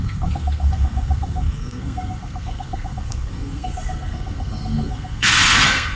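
Outdoor ambience with a steady high hiss and a rapid pulsing call, likely from a bird, repeated in four short runs of about a second each. Near the end comes a sudden loud rushing noise that fades within about half a second.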